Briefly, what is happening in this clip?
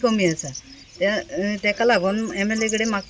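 A woman speaking.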